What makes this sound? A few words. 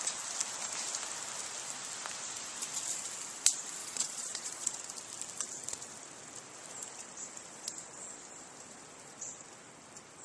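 dripping snowmelt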